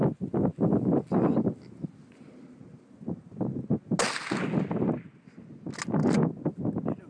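A single rifle shot about four seconds in, sharp and followed by a short echo dying away; a couple of sharper clicks follow just under two seconds later. Wind buffets the microphone around it.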